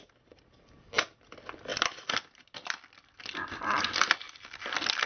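Clear plastic blister packaging of a toy five-pack being pried open by hand: a few sharp plastic cracks in the first two seconds, then a longer stretch of crinkling and tearing as the plastic is pulled from its cardboard backing.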